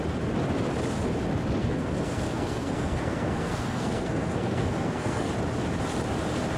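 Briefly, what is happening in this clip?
Wind buffeting the microphone over choppy water and splashing waves.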